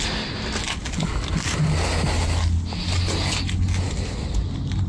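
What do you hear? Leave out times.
Crinkling and rustling of a vinyl door-handle wrap piece and its backing paper being handled, with a few sharp clicks.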